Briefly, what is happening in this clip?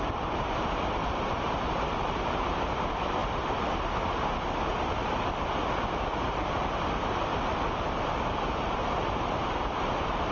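Steady rush of wind over a wing-mounted microphone, mixed with the drone of a weight-shift trike's pusher engine in level flight.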